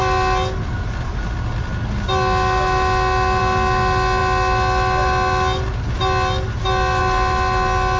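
Locomotive's multi-tone horn heard from inside the cab over the loud running rumble of the locomotive: a short blast, a long one of about three and a half seconds, another short one, then a long blast that carries on. It is sounded as the train passes through a station.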